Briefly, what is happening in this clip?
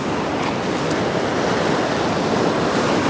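A few faint clicks of a knife cutting pilchard bait on a plastic cutting board.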